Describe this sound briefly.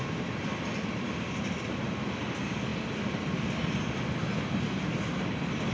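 A mixed freight train's boxcars and tank cars rolling past on the rails: a steady rumble of wheels on track.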